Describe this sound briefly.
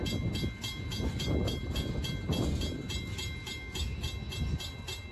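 Freight train tank cars rolling past close by: a continuous rumble of steel wheels on rail.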